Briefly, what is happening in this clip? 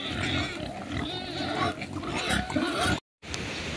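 A herd of pigs and piglets grunting and squealing, many calls overlapping.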